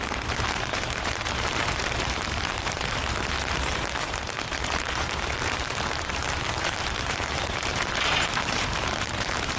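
Rain pattering close by: a dense, steady run of fast small drop ticks, with a steady low rumble underneath. A brief louder burst of noise comes about eight seconds in.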